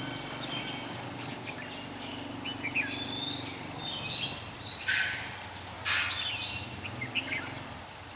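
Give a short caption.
Red-whiskered bulbuls singing.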